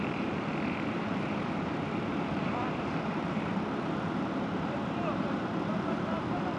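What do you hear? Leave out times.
Steady low engine noise from idling military armoured vehicles, with indistinct voices in the background.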